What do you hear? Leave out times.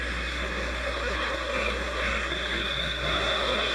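Stadium crowd noise at a football match: a steady dense din of thousands of fans, with faint drawn-out singing in it.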